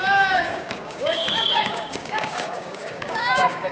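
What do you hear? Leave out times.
Players and onlookers shouting and calling out during an outdoor basketball game, with scattered thuds and clicks of play. Two short, shrill, high-pitched blasts sound.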